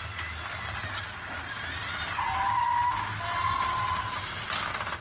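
LEGO Duplo app-controlled train engine running on plastic track as it backs into a siding. Its small electric motor whines at a steady high pitch from about two seconds in, and there is a sharp click near the end.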